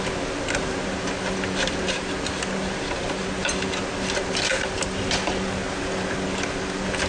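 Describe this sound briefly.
Scattered light metallic clicks and taps from horn brackets and a mounting bolt being handled and lined up, over a steady low hum.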